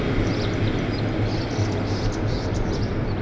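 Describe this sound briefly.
Regional train, a red electric locomotive hauling double-deck coaches, passing over a railway bridge.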